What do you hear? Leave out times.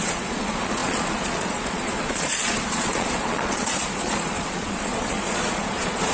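Rustling and crinkling of an insulated delivery bag's foil-lined lining and polyester fabric as hands fit and adjust its inner panels, with a few sharper crackles.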